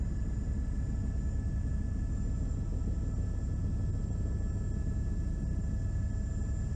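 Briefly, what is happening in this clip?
Helicopter turbine and rotor noise heard from inside the cabin in flight: a loud, steady low rumble with a constant high-pitched whine over it.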